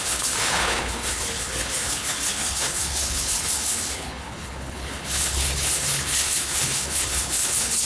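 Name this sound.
sander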